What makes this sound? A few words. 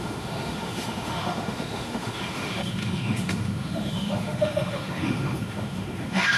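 rooster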